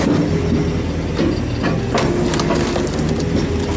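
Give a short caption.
Firewood processor running under load.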